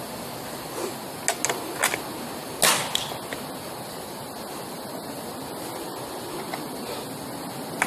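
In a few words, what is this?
air rifle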